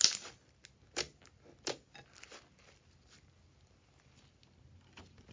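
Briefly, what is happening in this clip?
Hands kneading and squeezing glitter slime in a glass bowl: a dense wet crackling and squishing.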